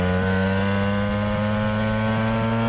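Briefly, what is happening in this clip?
Gas pocket bike engine running loud and steady under the rider, its pitch rising slowly as the bike gathers speed.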